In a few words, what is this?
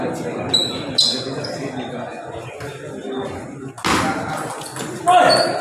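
table tennis ball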